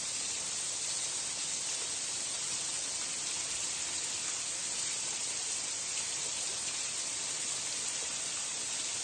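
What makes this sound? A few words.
rain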